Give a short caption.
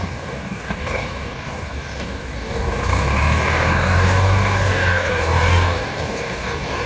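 Massey Ferguson tractor diesel engines labouring under heavy load as a 385 tows a stuck tractor and loaded sugarcane trolley by chain.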